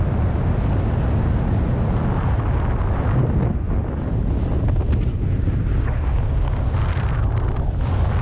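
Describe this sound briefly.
Steady rush of wind buffeting an action camera's microphone from the airflow of fast speedflying flight, easing briefly a few times.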